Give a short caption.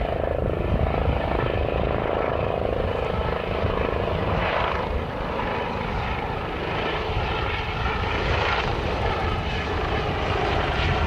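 An Airbus H145 twin-engine helicopter flying low and close, its main rotor, Fenestron tail rotor and turbines running with a loud, steady noise and a wavering tone.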